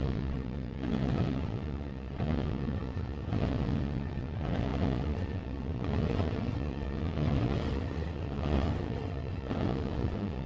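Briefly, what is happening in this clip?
Intermodal freight train cars rolling past over a street grade crossing: a steady rumble.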